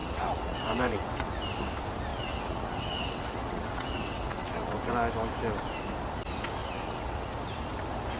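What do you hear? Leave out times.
Steady high-pitched insect chorus, with short chirps repeating over it.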